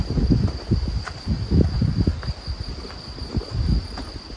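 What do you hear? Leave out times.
Insects chirring steadily in a high, finely pulsing trill from summer grass.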